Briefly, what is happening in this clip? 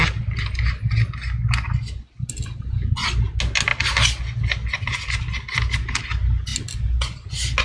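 Torx T5 screwdriver turning out the small screws of an Asus Zenbook Q420V's bottom cover: irregular light clicks and scratchy ticks of the bit in the screw heads, with a low rumble of the laptop being handled.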